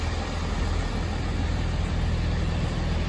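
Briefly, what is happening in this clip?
Class 165 Networker Turbo diesel multiple unit at a platform, its underfloor Perkins diesel engines running with a steady low drone.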